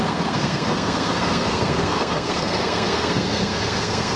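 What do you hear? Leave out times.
Steady rolling noise of a passenger railroad car moving along the track, heard from aboard the train, with no distinct rail clicks.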